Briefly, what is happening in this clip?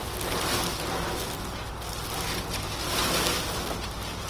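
Dry grass thatch of a duck boat blind rustling and crackling in irregular swells as its panels are handled and raised.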